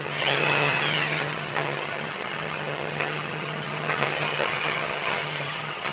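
Cordless drill-driver spinning briefly to back out the TV's rear-cover screws, its motor whine dropping in pitch as it stops, then a second shorter run around three and a half seconds in, with a few light clicks in between.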